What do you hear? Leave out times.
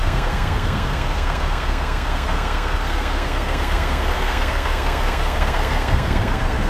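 Heavy diesel trucks running close by, a semi tractor and a heavy wrecker, giving a loud, steady engine rumble.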